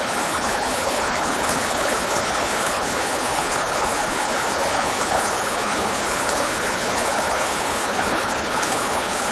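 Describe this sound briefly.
Heavy rain falling on wet pavement: a steady, even patter and splash of drops hitting standing water on the ground.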